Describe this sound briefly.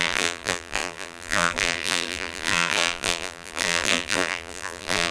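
Oracle cards being shuffled by hand: an irregular run of soft card clicks and slaps.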